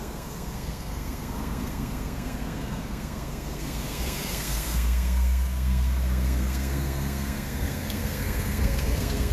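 Car engine and road rumble heard from inside the cabin while driving slowly. About halfway through, the low engine drone gets louder and its pitch creeps up as the car speeds up.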